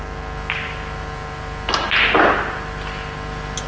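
Snooker cue tip striking the cue ball with a light click, then about two seconds in a louder clack of ball on ball and the rattle of the blue dropping into a pocket.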